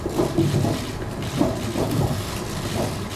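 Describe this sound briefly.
Indistinct noise of a busy hall: people moving about and faint talking in the background, with no single clear sound.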